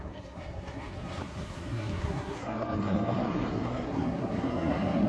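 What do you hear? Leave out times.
Expedition Everest roller coaster train running along its track, rumbling and clattering.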